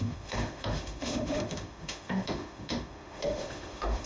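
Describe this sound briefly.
Screwdriver turning out the brass screws on a Kohler shower mixing valve: a run of irregular short scrapes and clicks of the tip working in the screw heads.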